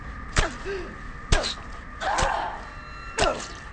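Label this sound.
blows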